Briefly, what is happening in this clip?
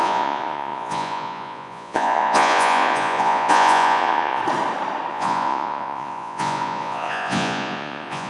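Racquetball rally in an enclosed court: about a dozen sharp hits of the ball against racquets, walls and floor, each with a long echoing ring off the hard walls.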